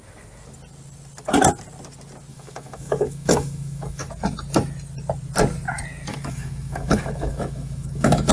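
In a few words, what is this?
circuit breaker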